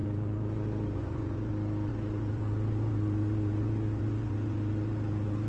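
Petrol lawn mower engine running steadily at an even pitch.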